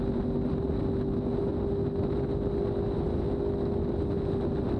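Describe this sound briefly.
Mercury Racing 300R Heavy Duty V8 outboard running steadily at high speed, its even engine note held under a loud rush of wind and water.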